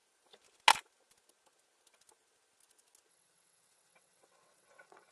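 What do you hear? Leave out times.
Light metallic clicks and taps as a new water pump and its bolts are handled and threaded in by hand on an engine block.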